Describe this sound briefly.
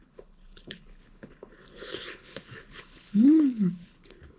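Close-miked biting and chewing of a pork bun with coleslaw: many small wet mouth clicks and smacks.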